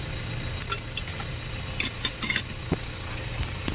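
Metallic clinks of a spanner and metal parts as the timing belt tensioner is worked loose, with a cluster of sharp ringing clinks in the middle and a couple of duller knocks near the end. A steady low hum runs underneath.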